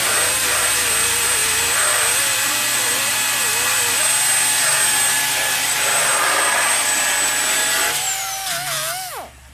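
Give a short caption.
Handheld die grinder with a small abrasive disc running on bare steel body panel, its pitch wavering as it is pressed on and eased off the metal.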